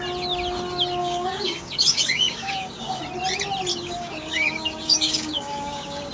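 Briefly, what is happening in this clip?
Aseel chicks peeping in quick, high chirps while hens cluck.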